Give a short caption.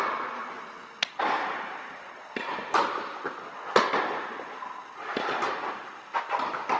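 Tennis rally.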